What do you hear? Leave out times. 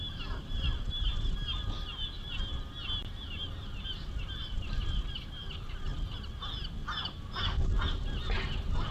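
A flock of birds calling.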